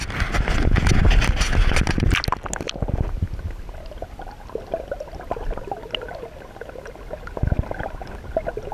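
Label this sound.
stream water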